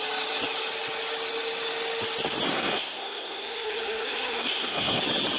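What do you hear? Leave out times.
Cordless power tool cutting through the excess length of a brass toilet closet bolt. It starts suddenly and runs continuously, its pitch sagging and recovering several times as it bites into the metal.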